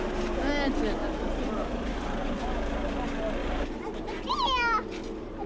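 Two short, high-pitched voiced cries, one about half a second in and a louder one about four and a half seconds in, over a steady murmur of voices from people walking in the street.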